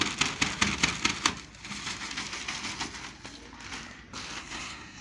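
Plastic sack of earthing compound crinkling as its powder is poured into an earth-pit bore, with a dense run of crackles over the first second and a half, then a softer rustle.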